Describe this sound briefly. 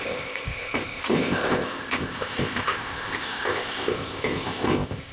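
Automatic N95 cup mask machine running.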